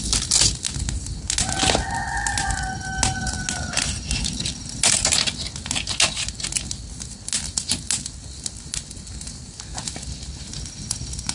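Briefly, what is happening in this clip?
Irregular rustling and crackling with many sharp clicks, like material being torn or crumpled.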